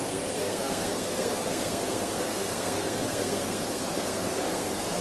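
Steady, even murmur of a large crowd in an indoor arena, with no single voice or sound standing out.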